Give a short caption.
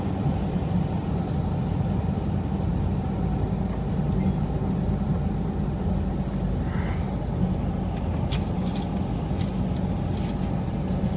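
Steady low road and engine noise of a car driving at an even speed, heard from inside the car.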